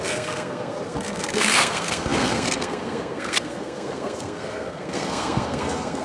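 Indistinct voices and chatter in a large sports hall, with a brief hissing burst about one and a half seconds in and a sharp click a little past halfway.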